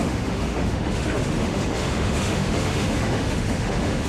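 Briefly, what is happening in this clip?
Freight train's covered hopper cars rolling past close by: a steady rumble of steel wheels on rail with a constant run of clicks and clacks as the wheels pass over the track.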